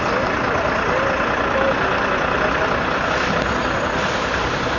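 Heavy diesel vehicle idling steadily, with a high hiss of air coming in about three seconds in and again near the end.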